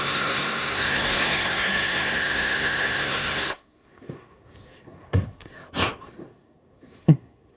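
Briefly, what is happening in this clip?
Cordless drill spinning up and boring into a 3D-printed PLA part to make a hole for threaded rod.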